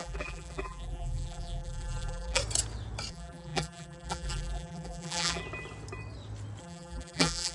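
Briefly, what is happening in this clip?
A metal spatula and spoon clink and scrape against a stainless-steel mixing bowl as a rice-noodle salad is tossed, with about seven sharp clinks spread out over a low steady hum.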